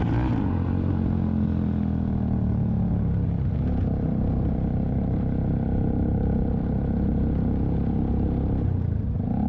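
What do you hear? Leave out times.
Yamaha YZF-R25's parallel-twin engine running through an SC-Project full-system exhaust with the dB killer removed, loud, while riding. The engine note rises and falls with the throttle, dropping away briefly several times.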